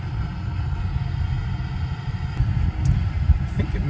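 Car interior road noise: a steady low rumble of engine and tyres heard from inside the cabin while the car drives.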